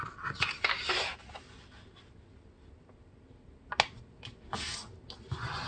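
A sheet of paper being folded in half on a tabletop: dry rustling and sliding, a quiet spell, a single tick about three and a half seconds in, then a longer rubbing as a hand presses along the crease.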